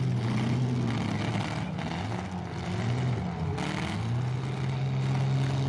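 Several demolition derby cars' engines revving hard, their pitch repeatedly rising and falling as the cars shove against each other, with a short burst of noise about four seconds in.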